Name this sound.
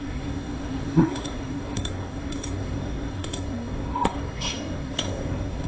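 computer mouse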